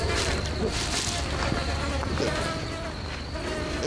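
Flies buzzing around carrion, faint and wavering, over a steady low rumble.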